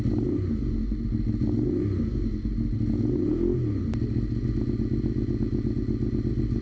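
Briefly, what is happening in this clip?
Ducati 848's 90-degree L-twin engine running through a freshly fitted Leo Vince titanium and carbon full race exhaust. It idles steadily.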